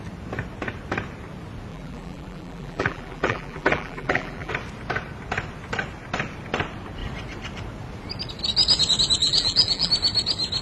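Songbird calling: short chirps spaced about two or three a second, then a loud, fast, high trill from about eight seconds in.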